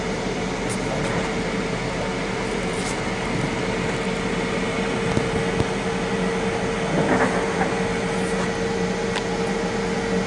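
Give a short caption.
Ninja Foodi running on air crisp at 400°F: its fan gives a steady, even whir with a constant hum tone through it.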